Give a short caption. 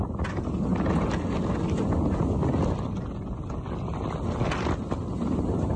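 Bolliger & Mabillard floorless roller coaster train running fast along its steel track: the wheels rumble and the wind buffets the rider's phone microphone, rising and falling through the turns.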